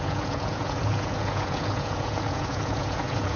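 Chicken pieces for brown stew sizzling steadily in the pot, cooking in oil and their own juices with no water added yet.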